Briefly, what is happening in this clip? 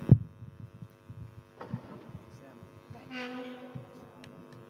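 A live microphone feed cutting in.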